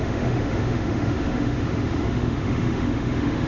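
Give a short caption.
Heavy diesel engine running steadily at a constant speed.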